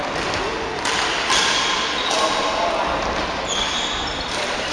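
Badminton rally in a large hall: several sharp racket hits on the shuttlecock and thuds of players' footsteps on the wooden court, with brief high squeaks of shoes on the floor a little after the middle.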